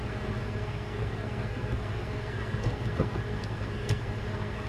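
A few small clicks and ticks from the metal and plastic parts of a Penn Battle III 4000 spinning reel being handled and fitted, about four of them between three and four seconds in, over a steady low room hum.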